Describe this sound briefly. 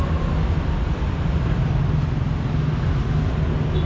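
Steady low rumble of street traffic.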